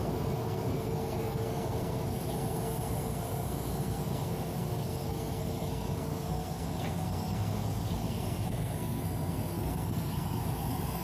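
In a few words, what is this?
railbus engine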